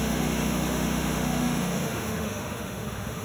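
Woodland Mills HM130Max sawmill's gas engine running steadily at full throttle, then dropping about one and a half seconds in to a lower, quieter, pulsing idle.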